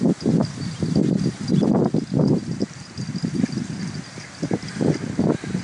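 A warthog and small Yorkshire terriers at play, making a run of short, low grunting sounds and scuffles several times a second that thin out near the end.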